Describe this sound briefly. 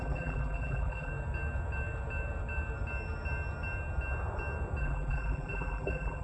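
Wind rumbling on the microphone.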